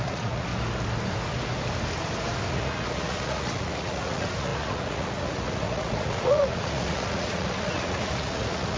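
Steady wash of water and wind with the low hum of boats cruising on the inlet. About two-thirds of the way in, a single short high call briefly rises and falls.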